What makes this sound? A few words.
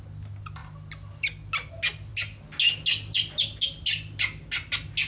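animal call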